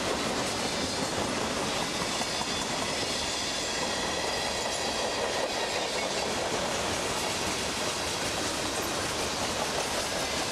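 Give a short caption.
Freight train cars rolling past close by.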